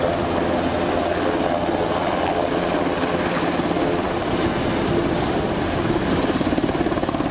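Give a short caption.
Eurocopter AS532 Cougar twin-turbine military helicopter hovering low: a loud, steady rotor and turbine noise that holds without a break.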